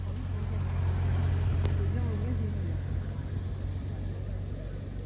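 Steady low drone of an idling engine, with faint talking in the background and a single sharp click about one and a half seconds in.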